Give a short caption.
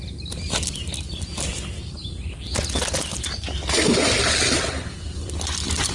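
Nylon cast-net mesh rustling and a landed fish flapping against the net and grass, with scattered clicks.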